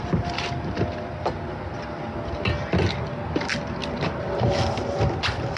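Scattered knocks and clatter of gear being handled and stowed in a fiberglass boat's storage compartment, with the sharpest knock near the end. A faint steady hum runs underneath.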